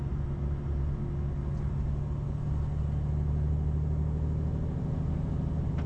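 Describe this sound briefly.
A car driving on the road: a steady low rumble of engine and tyres.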